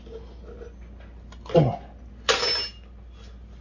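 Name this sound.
cough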